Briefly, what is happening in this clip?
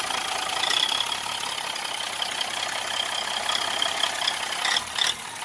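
Caterpillar 3406B inline-six diesel in a 1995 Freightliner FLD 120, an engine the owner calls bad, running.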